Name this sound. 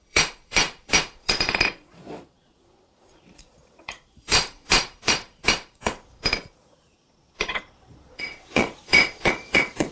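hammer on anvil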